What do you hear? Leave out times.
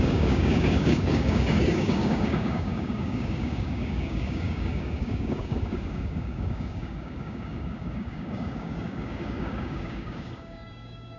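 Freight train hauled by an electric locomotive passing close by.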